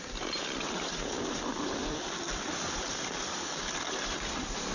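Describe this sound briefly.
Skis hissing and scraping over packed snow on a downhill run, with wind rushing over the microphone.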